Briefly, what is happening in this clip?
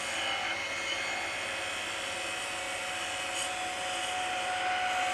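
Wood lathe running with a steady motor hum and a few high, fixed tones, while a small hand tool makes light cuts on the spinning maple spindle.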